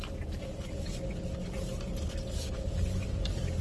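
A person chewing a mouthful of fried fish sandwich with the mouth closed: faint, soft, irregular chewing clicks over a steady low hum.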